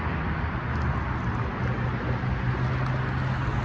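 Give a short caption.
Road traffic with a steady low rumble, as cars and trucks drive over the crossing.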